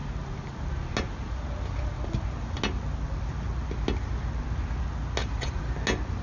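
A handful of light, sharp clicks at uneven intervals, the loudest near the end, as a small screwdriver works the tiny screws on the back of a Garmin vívofit jr 2 kids' fitness tracker.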